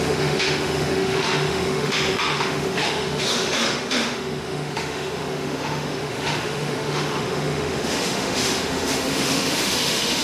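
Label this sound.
deep frying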